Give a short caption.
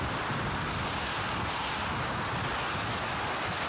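Steady rush of wind over the microphone of a bicycle-mounted action camera riding at speed, mixed with tyre hiss on a wet, snow-covered path.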